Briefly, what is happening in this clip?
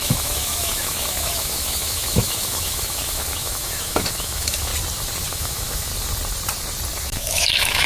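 Palm fruit fritters deep-frying in hot oil in an iron wok, a steady sizzle.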